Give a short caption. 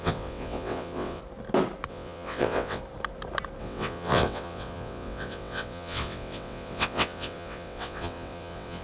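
Scattered clicks and knocks from a camera being handled and repositioned over a work table.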